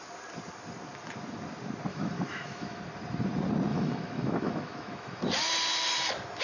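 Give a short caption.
Cordless drill driver driving a screw through a garage-door top seal.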